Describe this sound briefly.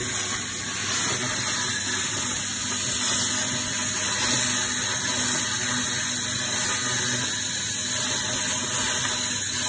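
2000 W handheld fiber laser cleaning head ablating rust from a steel plate: a steady, high hiss while the beam sweeps the surface.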